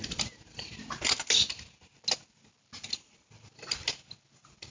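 Socket ratchet working the tight bar nuts on a chainsaw's side cover to loosen them: scattered sharp metallic clicks and clinks, the sharpest about a second in.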